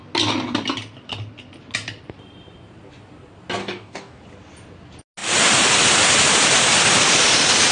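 Several metal clanks and knocks as the lid is fitted onto an aluminium pressure cooker. About five seconds in, a loud, steady hiss begins: steam rushing out of the pressure cooker at full pressure.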